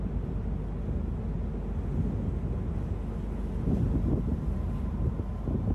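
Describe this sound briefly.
Wind buffeting the microphone in gusts over a steady low rumble.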